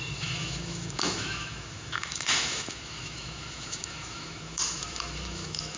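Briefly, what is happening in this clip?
Small plastic glitter tubes clicking and tapping: a string of sharp plastic clicks as caps are snapped off and tubes are handled.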